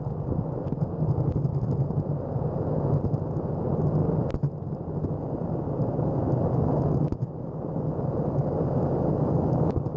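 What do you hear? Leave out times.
Electric skateboard rolling fast over rough, cracked asphalt: a steady low road rumble from the wheels, picked up close by the board-mounted camera. It dips briefly a few times.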